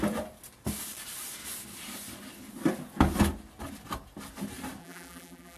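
Bare steel machine-gun ammunition box handled with gloved hands: a sharp knock at the start, then scraping and rubbing of glove and metal, with a cluster of clanks about three seconds in as the box is moved and its carry handle is raised.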